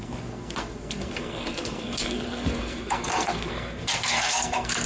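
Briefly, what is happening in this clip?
Handling and footstep noise.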